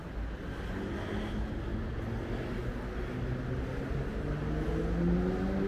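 City street traffic: a car's low engine rumble as it drives off through the intersection, with a steady humming tone that grows louder over the last couple of seconds.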